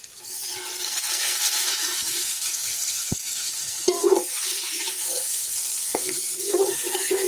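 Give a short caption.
Onions, ginger-garlic paste and green chillies frying in hot oil in a large metal pot.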